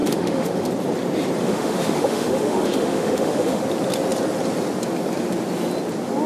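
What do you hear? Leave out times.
A steady rushing noise, like wind on the microphone.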